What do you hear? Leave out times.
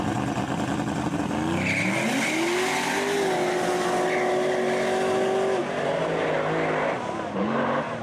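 A nitrous Mustang and a turbocharged LS-powered Malibu launching and accelerating hard. The engines rev up in repeated rising sweeps, each broken off at a gear shift.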